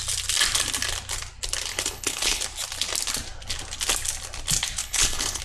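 A 2020 Bowman's Best baseball card pack wrapper being torn open and crinkled in the hands: a dense, irregular run of short rustles.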